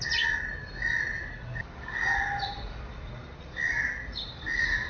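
Sparrows chirping: a run of about six short calls, repeated roughly once a second.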